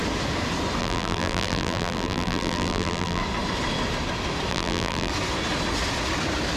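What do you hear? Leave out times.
Freight train of tank cars rolling past at close range: a steady rumble of steel wheels on the rails that holds an even level throughout.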